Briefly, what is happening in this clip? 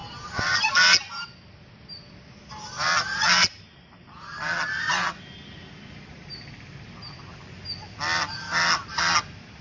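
Domestic geese honking in loud bouts of calls.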